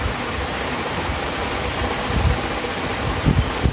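Steady background noise with irregular low rumbles, like wind or traffic heard on an open microphone.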